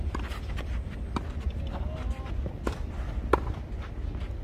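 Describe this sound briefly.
Tennis balls being struck back and forth by rackets in a doubles rally.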